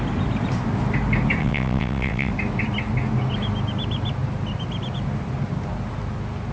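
Month-old Silkie chicks peeping: a run of short, high peeps, about four a second, going a little higher in pitch about halfway through. A steady low rumble runs underneath.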